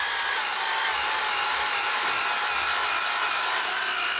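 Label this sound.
power drill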